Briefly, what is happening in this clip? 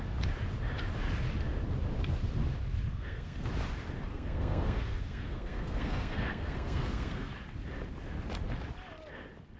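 Skis carving through deep powder snow.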